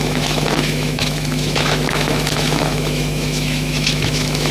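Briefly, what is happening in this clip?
Hands crushing gel-reformed gym chalk blocks into loose chalk powder: irregular crisp crackles and crunches.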